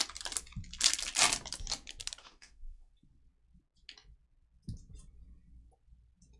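Foil wrapper of a trading-card pack crinkling and tearing open for the first two seconds or so, then a few faint ticks as the cards are slid out and handled.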